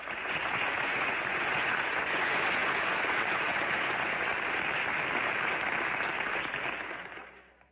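A crowd applauding, the clapping swelling in quickly, holding steady for about seven seconds and fading away near the end. It opens on the tail of a man's loud whooping shout.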